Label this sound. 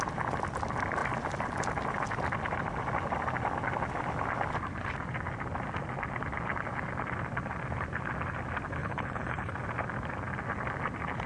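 burning plastic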